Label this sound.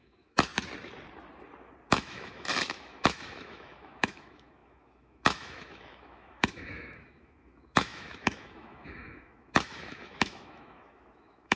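fireworks cake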